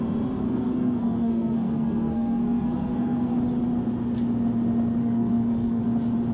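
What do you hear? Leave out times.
MAN NG 323 articulated city bus's diesel engine and gearbox running steadily under way.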